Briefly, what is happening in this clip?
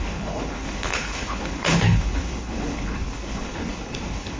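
Light taps and knocks on a plastic mesh sieve as icing sugar is sifted.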